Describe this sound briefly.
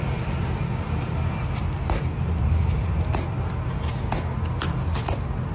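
Hoof knife paring a horse's sole and frog: irregular sharp clicks and scrapes as the blade cuts through the horn, over a steady low hum.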